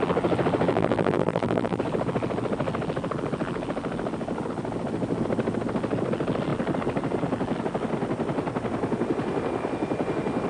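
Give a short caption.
Police helicopter running on the ground close by, its rotor blades chopping in a fast, steady beat.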